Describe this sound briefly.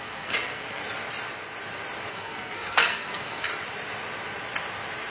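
A few sharp metallic clanks of gym weight equipment being handled.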